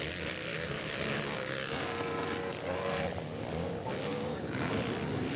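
Several racing quads (ATVs) on a motocross track, their engines revving, with the pitch rising and falling as the riders take off over jumps and land.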